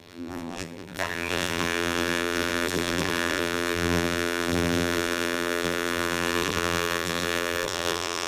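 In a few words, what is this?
hand mixer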